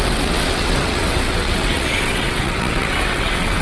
Station entrance, Zoom H4n+ Soundman OKM II